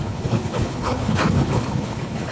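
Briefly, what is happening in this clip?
Dog panting hard as it runs about, quick rough breaths.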